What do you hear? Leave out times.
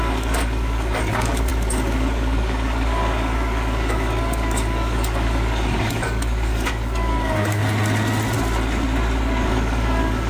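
Rural King RK25 compact tractor's diesel engine running steadily under the front loader, with a whine that comes and goes as the loader hydraulics work the pallet forks against a big log.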